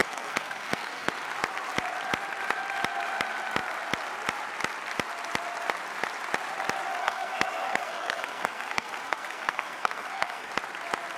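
Audience applauding, with loud claps falling into an even beat of about three a second.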